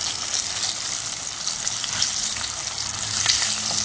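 Flour-coated fish pieces sizzling as they shallow-fry in hot canola oil in a frying pan: a steady crackling hiss.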